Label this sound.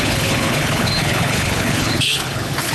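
rumble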